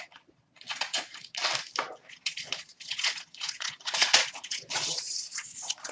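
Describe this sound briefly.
Wrapper of an Upper Deck SP Game Used hockey card pack crinkling and tearing as it is opened by hand, in irregular rustles and crackles.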